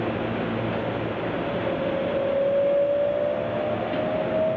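Running sound of a Keihan 9000-series electric train recorded on board: a steady rumble of wheels on rail, with a motor whine that comes in about two seconds in and rises slowly in pitch as the train gathers speed.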